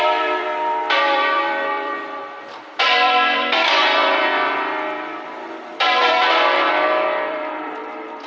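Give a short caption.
Church bells of the campanile of San Martino at Tribano ringing.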